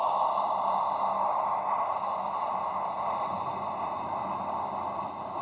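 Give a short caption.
An ambient drone.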